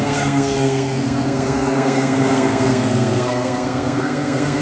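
Several Rotax Micro Max two-stroke kart engines racing, their overlapping engine notes at different pitches rising and falling as the karts accelerate and brake around the circuit.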